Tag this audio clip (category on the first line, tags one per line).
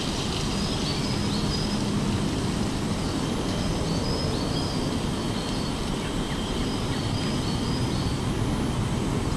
Soundscapes > Nature
alice-holt-forest
data-to-sound
modified-soundscape
natural-soundscape
raspberry-pi
soundscape